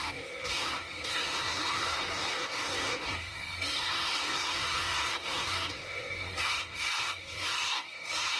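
A hand-held turning tool cuts spinning wood on a Record DML320 lathe, making a scraping hiss in passes of a second or two with brief breaks. The strokes become shorter and quicker near the end. Under the cutting runs the lathe's steady hum.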